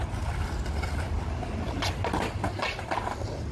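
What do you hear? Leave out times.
Skateboard wheels rolling on concrete.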